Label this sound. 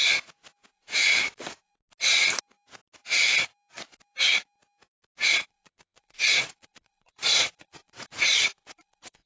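breathing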